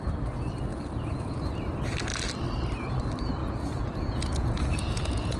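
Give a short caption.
Swans preening: runs of quick feather rustles and clicks over a steady outdoor rushing noise, with scattered calls of other birds in the background.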